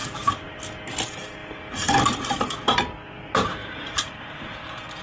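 Filament spool being handled and taken off a 3D printer's spool holder: a string of short clicks, knocks and rattles, with the sharpest knock about three and a half seconds in.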